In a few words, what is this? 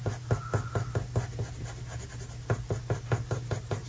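colored pencil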